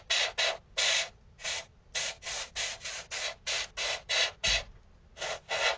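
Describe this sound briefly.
Gravity-feed airbrush spraying paint.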